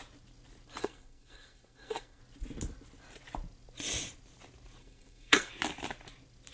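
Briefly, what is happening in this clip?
Soft, thick slime being squished and pressed by hand in a plastic tub, giving off irregular crackling and popping cracks.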